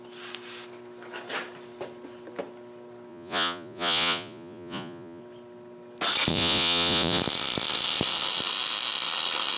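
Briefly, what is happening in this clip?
MIG welder arc crackling and hissing on steel square tubing: a few short tack welds.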